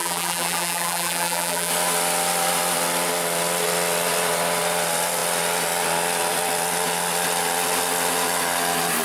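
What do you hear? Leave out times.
Pulling tractor's diesel engine running flat out under heavy load as it drags the weight-transfer sled, a steady high-revving drone.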